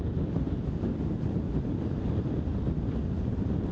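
Strong wind buffeting the microphone, a loud, steady low rumble.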